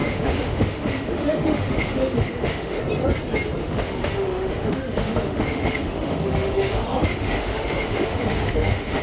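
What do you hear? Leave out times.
Electric streetcar running along its track, heard from aboard: a steady rolling rumble with frequent clicks of the wheels over the rails.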